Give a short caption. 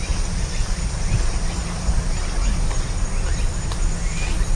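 Steady chorus of insects trilling, with a low rumble underneath and a few sharp clicks here and there.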